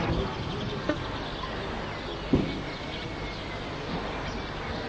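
Steady background hiss with no singing, broken by two brief faint knocks, about one second and two and a half seconds in.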